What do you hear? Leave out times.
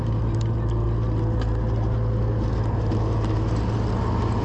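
Steady wind and road noise from riding a bicycle in city traffic.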